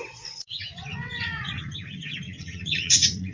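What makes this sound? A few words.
parrot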